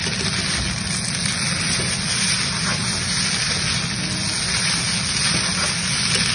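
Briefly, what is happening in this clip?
Rice noodles and vegetables sizzling steadily in a nonstick pan as they are stir-fried with a spatula, with a few light taps and scrapes of the spatula against the pan.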